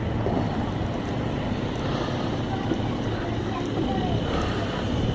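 Small engine running steadily with a low rumble.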